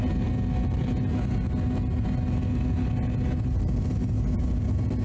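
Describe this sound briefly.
Inside the cabin of an MD-82 airliner on its takeoff roll: the rear-mounted Pratt & Whitney JT8D turbofans running at takeoff power, a loud, steady rumble with a low hum.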